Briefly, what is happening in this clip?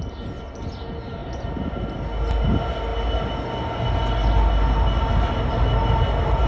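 Class 66 diesel-electric locomotive passing.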